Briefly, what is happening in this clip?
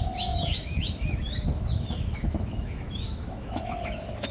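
Birds chirping in a rapid stream of short high notes.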